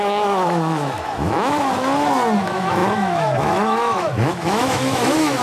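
Peugeot 306 Maxi kit car's 2.0-litre naturally aspirated four-cylinder rally engine at full stage pace, the revs climbing hard and then dropping sharply several times as the car lifts, shifts and accelerates again through the corners.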